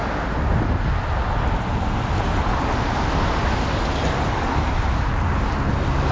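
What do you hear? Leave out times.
Wind buffeting the microphone with a steady low rumble, over cars passing on a snowy, slushy road.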